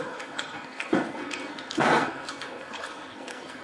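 Light clicks and clatter of plates and fingers while people eat at a table, with a sharper knock a little after one second and a loud single knock about two seconds in.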